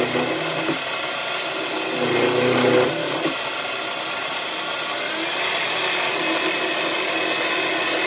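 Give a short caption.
Milling machine spindle running with an end mill plunge-cutting a notch into a 10 mm shaft.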